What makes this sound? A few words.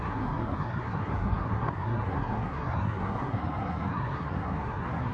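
jet engine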